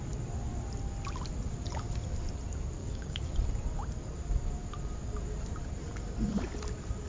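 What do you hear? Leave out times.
Steady high-pitched insect chorus trilling without a break, over a low rumble, with a few faint clicks and short chirps.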